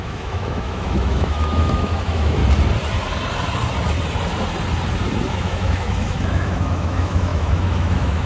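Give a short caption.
Engines of 1948 Davis Divan three-wheeled cars running at low speed as the cars are driven into position, with a steady low rumble.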